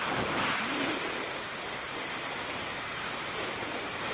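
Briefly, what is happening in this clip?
BMW G650GS single-cylinder engine running under way, its note rising and falling several times as the rider accelerates and eases off, over heavy wind and road noise.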